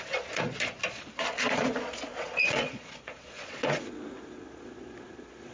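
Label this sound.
steel target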